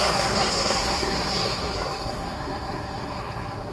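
DJI Phantom 3 Professional quadcopter's motors and propellers buzzing, a steady whine of several tones that fades steadily as the drone flies off at speed.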